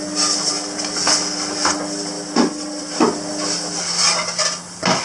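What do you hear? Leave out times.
Solid pine boards being set down and handled on cardboard over a counter.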